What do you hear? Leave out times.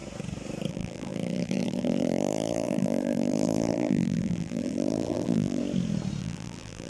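An engine running.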